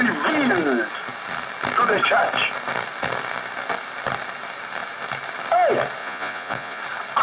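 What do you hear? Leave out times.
A voice speaking in short phrases with pauses between, heard over a radio broadcast with a steady hiss underneath.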